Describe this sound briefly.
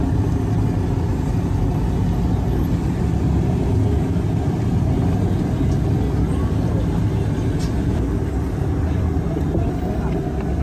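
Steady low rumble of street traffic, like vehicles idling nearby, with a few faint light clicks.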